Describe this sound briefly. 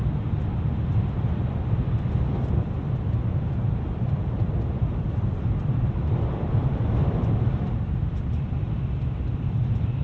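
Tokaido Shinkansen train running, heard inside the passenger cabin.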